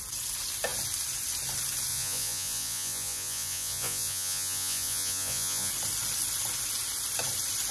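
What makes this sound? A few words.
frying food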